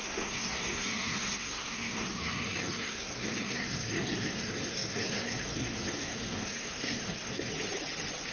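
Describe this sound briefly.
Steady rushing of water in a tiled fish tank, with a few brief sharp sounds along the way.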